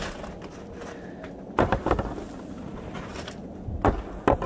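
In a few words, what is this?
snow shovel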